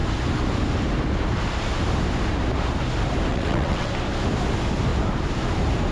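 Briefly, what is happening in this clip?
Small boat running at speed: heavy wind buffeting the microphone over the rush of water from the hull and wake.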